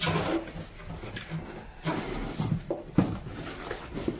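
Paper and cardboard rustling and being handled in short irregular bursts as a booklet's pages are leafed through.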